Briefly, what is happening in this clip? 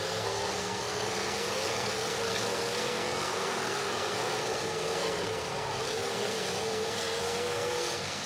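Several demolition derby car engines revving hard at once, their pitch rising and falling over and over as the drivers gun and back off the throttle.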